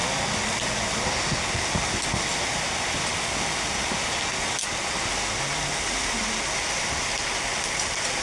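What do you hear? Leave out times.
Pork belly and webfoot octopus stir-fry sizzling steadily in a hot grill pan, with metal tongs and kitchen scissors clicking against the pan now and then.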